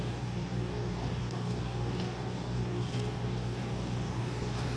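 York rooftop packaged air-conditioning unit running: a steady compressor hum under the rush of the condenser fan, the system freshly started and running while its R-410A charge is weighed in. A few faint ticks sound partway through.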